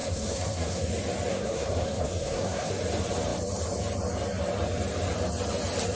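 Sheets of glutinous rice crust (guoba) deep-frying in a wok of hot oil: a steady sizzling hiss over a low steady hum.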